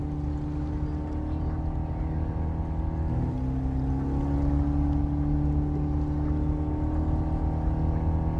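Pilot boat's engine running under way, a steady drone over the rush of water, its pitch creeping slowly upward. The pitch drops suddenly about three seconds in, then keeps climbing.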